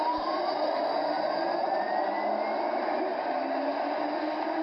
Sound effects > Vehicles
tram accelerating3
Sound of a a tram accelerating from tram stop in Hervanta in December. Captured with the built-in microphone of the OnePlus Nord 4.
field-recording, track, traffic